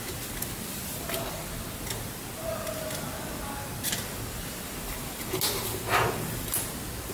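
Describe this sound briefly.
Hard plastic parts of a wireless remote-control housing being handled and fitted together: scattered clicks and light knocks.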